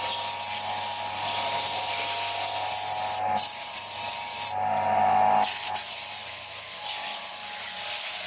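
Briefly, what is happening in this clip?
Sandpaper held against a pine-and-walnut vase spinning on a wood lathe: a steady, loud sanding hiss over the lathe's motor hum.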